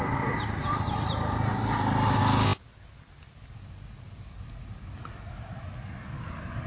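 Insects chirping in a steady rhythm, about three chirps a second, over a distant low rumble that slowly grows louder: the Tamil Nadu Express approaching. Before that, a louder low rumble cuts off abruptly about two and a half seconds in.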